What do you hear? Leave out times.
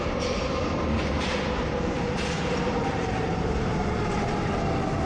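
Paris Métro line 12 MF67 train running with a whine that falls steadily in pitch as it slows.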